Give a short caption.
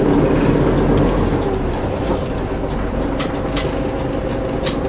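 A city route bus heard from inside the passenger cabin: engine and drivetrain running steadily.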